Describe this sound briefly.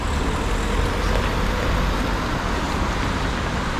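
Street traffic.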